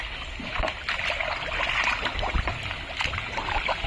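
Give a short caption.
Thick, wet pond mud squelching and splashing as a person wades and gropes through it by hand, with scattered splats and slaps as fish are pulled out and thrown.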